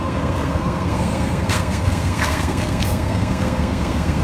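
A New Flyer Xcelsior XDE40 diesel-electric hybrid bus drawing near with a steady engine rumble. Several short hisses come about two to three seconds in.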